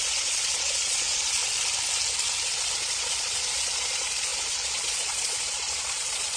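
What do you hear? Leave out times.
Water gushing and splashing steadily out of a split in a steel pipe's longitudinal weld seam, with a low hum underneath: the 300 NB ERW pipe's long seam has failed under hydrotest pressure.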